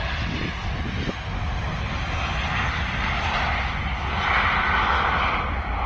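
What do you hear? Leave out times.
Airbus A320-family airliner's twin jet engines spooling up to takeoff thrust.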